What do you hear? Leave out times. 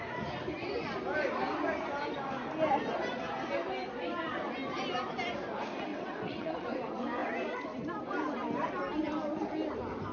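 Indistinct chatter of many people talking at once in a large room, a steady babble of overlapping voices.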